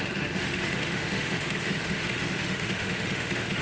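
Sailboat's inboard marine diesel engine idling steadily with the engine compartment open. It is running with no raw cooling water coming out of the exhaust; the crew later blame air getting into the cooling system through a bad raw-water strainer seal.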